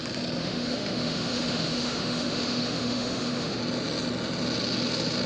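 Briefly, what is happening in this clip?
Handheld gas-cartridge blowtorch running with a steady hiss while its flame burns into a plush toy.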